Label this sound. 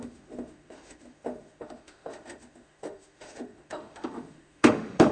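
drill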